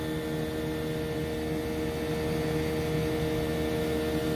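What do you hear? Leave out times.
A Johnson 15 hp two-cylinder two-stroke outboard runs at a steady speed under way, with water rushing past the hull. The engine is on a test run after a new water pump was fitted.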